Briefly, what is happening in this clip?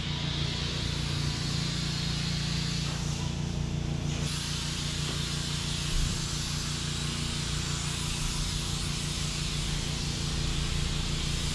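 High-pressure foam lance at a self-service car wash spraying snow foam onto a car body: a steady loud hiss of spray over a constant low hum.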